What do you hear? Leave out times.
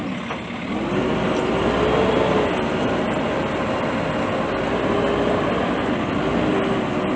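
JCB 3DX Super backhoe loader's four-cylinder diesel engine running.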